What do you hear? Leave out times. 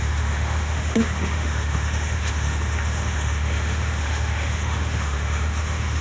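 Side-by-side UTV engines idling, a steady low drone.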